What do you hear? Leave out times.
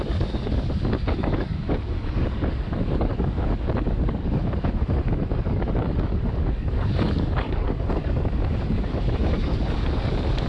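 Heavy wind buffeting on the microphone of a motorcycle-mounted camera at road speed: a steady, loud, low rumble that covers any engine sound.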